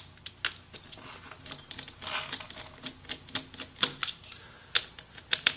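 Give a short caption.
Small irregular clicks and taps of a Phillips screwdriver working the hinge screws out of a laptop's hinges.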